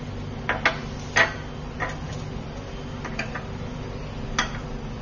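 A handful of light, scattered knocks and clinks of a wooden spatula handled against a small glass bowl on a stone countertop, the loudest about one and a half seconds in, over a faint steady hum.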